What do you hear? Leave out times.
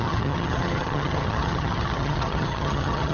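Steady engine and tyre noise of a car driving along a road, heard from on board, over a heavy low rumble.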